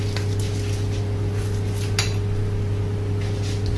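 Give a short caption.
Thick cream sauce simmering in a non-stick frying pan.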